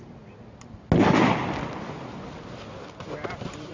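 A fragmentation hand grenade detonating about a second in: one sharp blast that dies away over about a second.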